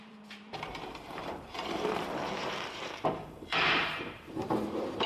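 Hydraulic hoses being handled and pulled along the spreader's steel hose loop: a rustling scrape, a knock, then a sharp clank with a short ring a little under four seconds in, and a few more sharp knocks near the end.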